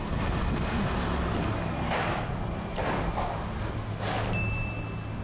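Town street sounds: a vehicle engine running with a steady low hum, three short hissing bursts in the middle, and a brief high steady tone near the end.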